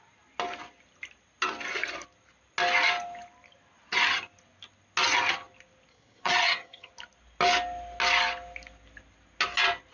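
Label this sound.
spatula and wok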